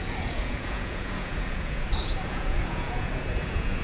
三民區港東里, Kaohsiung City - Traditional Market
Walking through the traditional market
Sanmin District, Kaohsiung City, Taiwan, 16 May 2014